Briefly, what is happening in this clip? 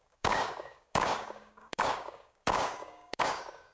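Handgun shots outdoors.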